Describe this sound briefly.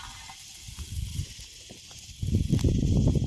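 Wood campfire burning under a porcupine, hissing and crackling as its quills singe in the flames.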